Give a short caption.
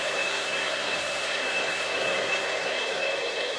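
Steady rolling rumble of O-gauge model freight cars' metal wheels running on three-rail track as the train passes close by, with a steady high whine running through it.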